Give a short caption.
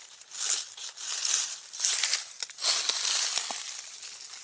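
Dry fallen leaves crackling and rustling in irregular bursts as hands rummage through the leaf litter and pull chanterelle mushrooms from the ground.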